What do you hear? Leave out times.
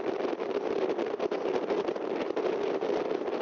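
Car driving at steady speed.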